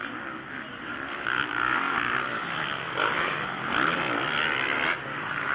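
Motocross bikes racing on a dirt track, their engines revving hard, with the pitch rising and dropping again and again as riders accelerate and shift.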